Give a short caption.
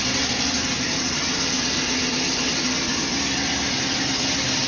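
Chevrolet Corvette C7 Z06's V8 idling loud and steady just after a cold start, with an even drone and no revving.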